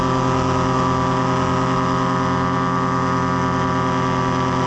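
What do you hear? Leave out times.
Powered paraglider trike's engine and propeller running in flight.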